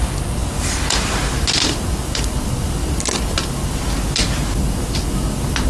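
Shredded mozzarella sprinkled by hand onto parchment paper on a baking tray: a scattering of light, irregular ticks and rustles as the shreds land, the sharpest tick about four seconds in.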